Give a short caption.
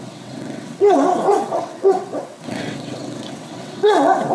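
Bulldog vocalizing in its sleep while dreaming.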